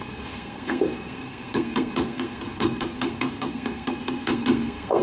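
Fork tines pricking rolled mathri dough against a marble rolling board: a run of quick, sharp taps, about four a second, then a louder knock about four and a half seconds in.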